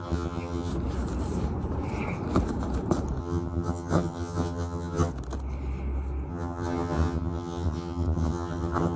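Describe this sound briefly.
Light scratching and rubbing with many small scattered clicks: a handbag's brass zipper hardware being handled and scrubbed with a cotton swab to clean off dirt and tarnish.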